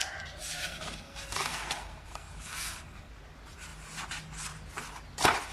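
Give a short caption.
A sheet of A4 printer paper being handled and folded in half lengthwise on a tabletop: faint, irregular rustling and sliding of the paper.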